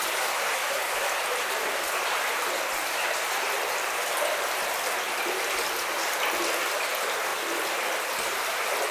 Neufchef, France - Walking in the mine
Longly walking in the underground iron mine, along a stream. Water is going into a flooded area. This stroll is intended to show how the atmosphere is into the mine.